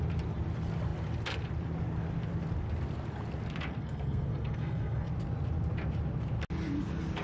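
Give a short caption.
A steady low rumble with a few short splashes of a kayak paddle dipping into the water.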